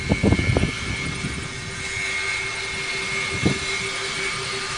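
A low, gusty rumble for about the first second, then a steady motor hum with an even high whine.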